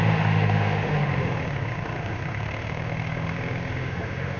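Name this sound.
tractor engine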